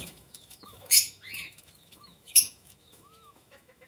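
A rusty-margined guan (jacupemba) briefly flapping its wings at the start. Then come two short, sharp, noisy bursts about a second and a half apart, with faint soft chirps in between.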